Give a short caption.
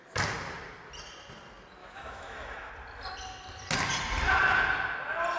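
Volleyball rallies in an echoing sports hall: the ball is struck again and again with sharp smacks, and players and spectators shout in bursts between points.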